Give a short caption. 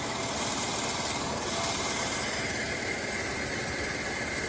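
Generator engine running steadily at a constant speed, powering the haul of a seine net.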